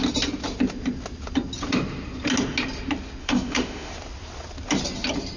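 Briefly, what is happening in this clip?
Irregular small clicks, knocks and rustles of hands handling the metal fittings of a MiG-23's fuel filter housing.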